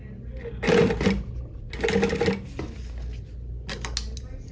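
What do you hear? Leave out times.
New-Tech GC-0303D direct-drive walking-foot industrial sewing machine stitching slowly through heavy twill fabric: a few separate stitch strokes.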